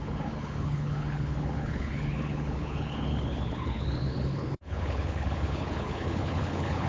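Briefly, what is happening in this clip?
Engines of river boats running as they motor past, with the rush of water from their wakes.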